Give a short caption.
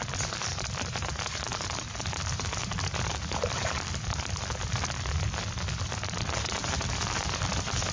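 Steady rain falling on a flooded field and its open water: a dense, even hiss of countless small drop hits.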